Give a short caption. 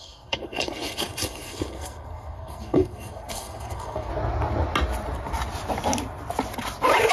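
Plastic bottles of Ajax liquid cleaner handled with rubber gloves, and the green cleaner poured and squirted onto wet sponges in a stainless steel bowl: liquid glugging and dripping among frequent clicks and crackles of bottle handling.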